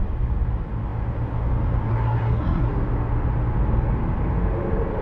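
Car driving along a city road: a steady low rumble of engine and tyres, with surrounding traffic.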